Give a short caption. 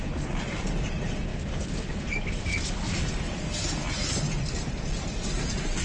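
Container wagons of a freight train rolling past at speed: a steady rumble of steel wheels on rail with irregular clicks as wheelsets cross rail joints.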